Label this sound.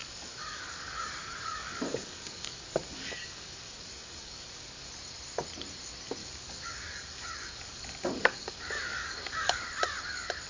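crow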